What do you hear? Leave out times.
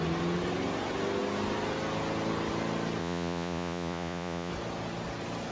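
Spin-dryer motor of a Giantex portable twin-tub washing machine starting its spin cycle on a half load of wet clothes.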